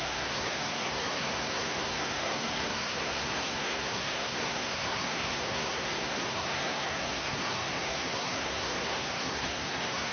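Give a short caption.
Rain falling steadily, an even hiss that keeps up without a break.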